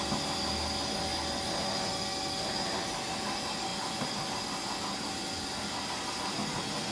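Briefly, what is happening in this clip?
Haas SL30T CNC lathe turret being jogged along the X axis: a steady servo whine over the machine's running hum.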